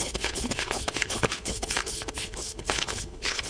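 Rubber inflation bulb of a manual sphygmomanometer squeezed over and over, a quick irregular run of short air and rubber sounds as the blood pressure cuff is pumped up. The cuff is being inflated while the radial pulse is felt, to find the pressure at which the pulse disappears.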